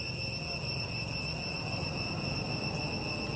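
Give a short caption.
Steady high-pitched insect drone.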